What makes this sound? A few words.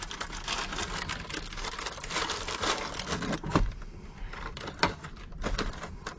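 plastic wrapper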